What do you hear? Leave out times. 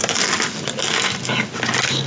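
Small clear plastic snack bag crinkling and rustling in the hand while an edible bug is picked out and eaten.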